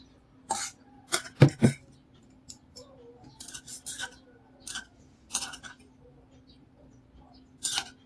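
Utensils clinking and scraping against a metal pot and a bowl while noodles are served: a string of short, sharp clinks and scrapes at irregular intervals, over a faint steady hum.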